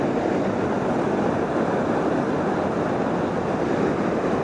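Steady rush of river water spilling over a dam, an even unbroken noise.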